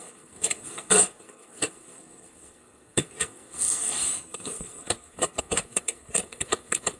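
Hands fitting a plastic sink drain assembly and tailpiece onto a P-trap: scattered clicks and knocks of plastic parts, a louder knock about a second in, a short scraping rub about four seconds in, then a quicker run of small clicks.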